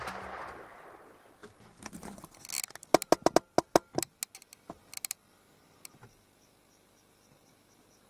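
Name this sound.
rifle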